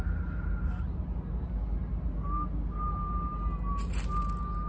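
Steady low rumble of city traffic, with a faint high held whistle-like tone at the start and again from about halfway on, and a short crackle about four seconds in.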